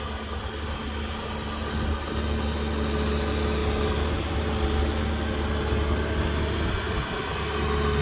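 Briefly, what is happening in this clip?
Kubota M6040 SU tractor's four-cylinder diesel engine running steadily under work.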